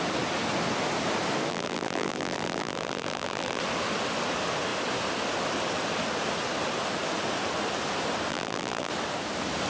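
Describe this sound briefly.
Mountain river rushing over boulders in white-water rapids, a loud, steady rush of water.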